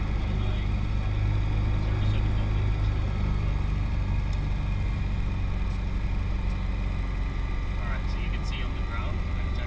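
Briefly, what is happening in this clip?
Light aircraft's piston engine running steadily at low power while taxiing, heard from inside the cabin as a continuous low drone.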